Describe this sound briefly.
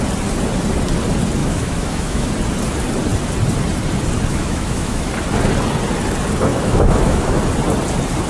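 Steady rain with rolling thunder.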